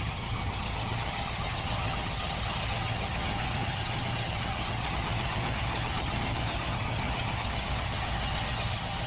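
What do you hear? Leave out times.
1967 VW Beetle's air-cooled flat-four engine idling steadily.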